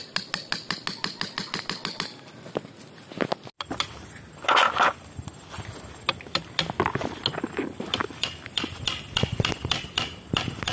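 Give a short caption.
A large knife blade chopping and tapping into the woody roots of a Ficus microcarpa, trimming back overgrown roots: sharp ticks and knocks, some in quick runs.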